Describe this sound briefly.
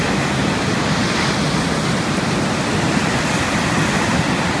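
Ocean surf of 4-to-6-foot waves breaking and washing up the beach: a continuous rushing, with swells of hiss as each wave breaks.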